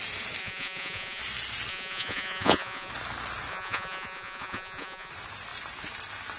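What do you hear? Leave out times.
Bacon sizzling steadily on a propane-heated steel plow-disc griddle.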